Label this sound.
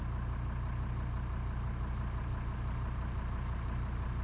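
tractor engine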